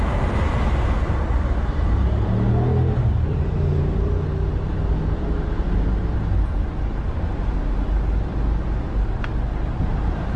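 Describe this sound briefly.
Road traffic passing, over a steady low wind rumble on the microphone.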